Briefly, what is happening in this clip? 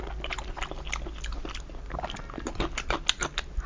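Close-miked eating: a person biting, tearing and chewing big pieces of braised meat, with irregular sharp clicks and crackles of the bites and wet mouth sounds.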